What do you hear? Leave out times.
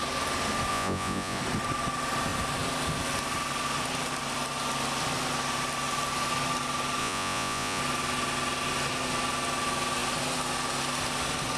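A concrete pump's engine runs steadily, with a steady high whine over it, while concrete is pumped through the hose into the forms.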